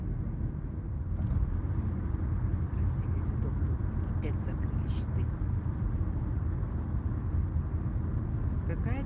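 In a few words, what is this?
car interior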